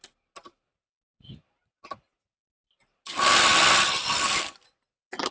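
A few light metal clicks as a socket is set on the clutch centre nut, then an electric impact wrench runs for about a second and a half, tightening the nut; one more click near the end.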